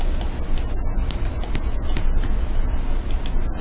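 Computer mouse clicking and scroll-wheel ticking, many quick irregular clicks a second, over a steady low hum.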